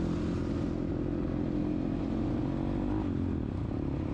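Dirt bike engine running steadily while being ridden, its note dipping slightly about three seconds in, with wind noise over it.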